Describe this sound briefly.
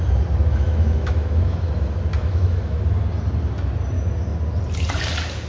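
Water poured from a plastic bottle, splashing over hands as they are rinsed.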